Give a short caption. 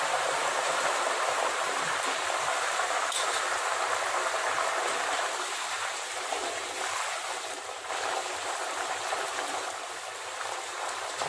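Syrup-coated taro strips frying in a wok of hot oil: a loud, steady sizzle that begins suddenly and slowly eases off.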